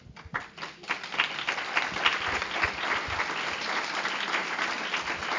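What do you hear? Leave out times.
Audience applause.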